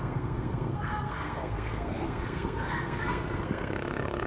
Speech > Conversation / Crowd
Women Argue In Street
Women argue. Record use iPhone 7 Plus smart phone. 2026.01.22 17:15